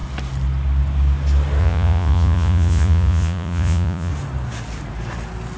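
A car driving past on the road close by, its engine hum steady for about five seconds, rising slightly near the end, then fading away.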